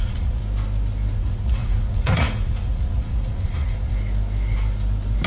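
Raw meatballs being set by hand into a frying pan of hot olive oil, giving two short knocks, about two seconds in and near the end, over a low steady hum.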